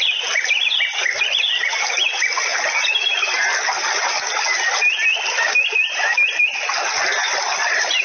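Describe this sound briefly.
Small birds chirping: groups of short, quick chirps, with pauses between groups, over a steady dense hiss.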